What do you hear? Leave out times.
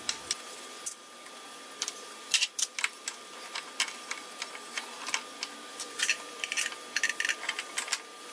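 Churchill Redman shaper's table-elevating gears turned by a hand crank: scattered metallic clicks and knocks.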